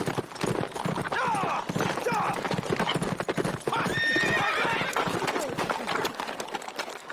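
Hooves of several horses clip-clopping on a paved street, with a few whinnies among them; the hoofbeats fade near the end.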